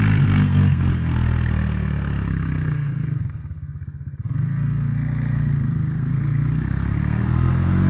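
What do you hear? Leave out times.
ATV engine revving up and down as the quad spins donuts on snow, its note rising and falling with the throttle.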